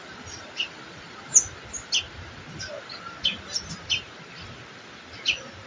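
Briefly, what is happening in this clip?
Small birds chirping.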